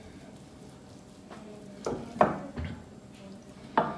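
Knife knocking on a wooden cutting board while brisket is sliced: a few short knocks, two about two seconds in and one near the end.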